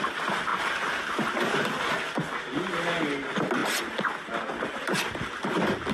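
Scattered sharp knocks and slaps as lumps of bread dough are cut with a knife and dropped onto a kitchen scale on the work table, with voices talking in the background.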